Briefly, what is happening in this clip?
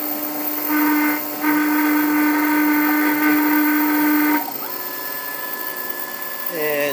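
New Hermes Vanguard 4000 engraving machine running a job, its diamond drag bit spinning as it engraves anodized aluminium. A steady hum runs under a pitched whine that starts and stops in short spurts as the head moves.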